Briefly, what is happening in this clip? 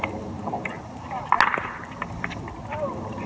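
Pickleball rally.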